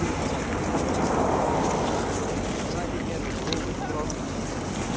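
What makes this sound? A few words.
wind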